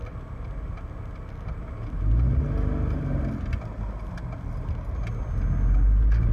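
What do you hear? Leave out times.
Car engine and road noise heard from inside the cabin.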